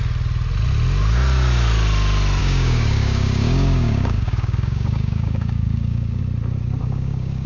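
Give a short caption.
A vehicle engine revving up and down a few times.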